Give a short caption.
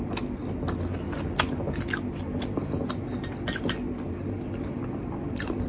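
Close-miked chewing and mouth sounds of someone eating a handful of rice and sautéed string beans with sardines, with many small wet clicks.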